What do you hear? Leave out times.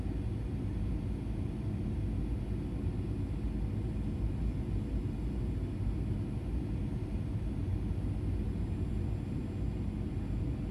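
Steady low rumble of engine and airflow noise in a Boeing 737-900 on approach to landing, heard from inside the cabin, with a faint high whine above it.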